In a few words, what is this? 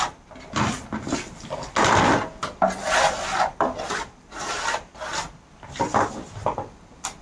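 scraping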